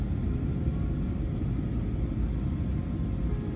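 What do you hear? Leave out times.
Steady low rumble of an Airbus airliner heard from inside the economy cabin: engine and airflow noise, even in level, with a few faint steady tones above it.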